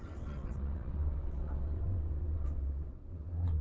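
A steady, fairly loud low rumble, like a motor running, which cuts off suddenly at the end.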